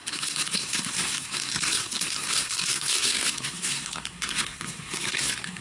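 Paper crinkling and rustling in irregular crackles as hands unfold a paper wrap of seeds and handle a seed packet.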